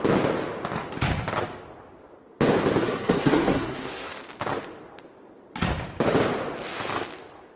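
Aerial fireworks, shells and fanned compact cakes, going off in a volley: a series of loud bangs, each followed by a dying crackle and rumble, with bursts coming about a second or two apart.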